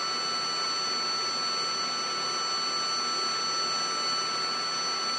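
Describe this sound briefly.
Steady whine of aircraft turbine engines: several high, unchanging tones over a rushing noise.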